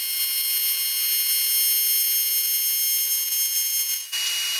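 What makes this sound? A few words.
TIG welder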